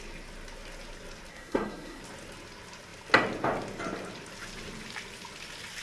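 Water from a garden hose spraying onto an elephant and splashing into a muddy puddle, a steady hiss. Two sudden sharp slaps or splashes break through it, one about one and a half seconds in and a louder one a second and a half later.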